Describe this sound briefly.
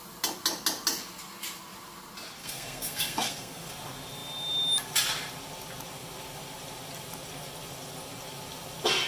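Chicken pieces frying in hot oil in a steel karahi, a steady frying hiss, broken by sharp metal clanks against the pan.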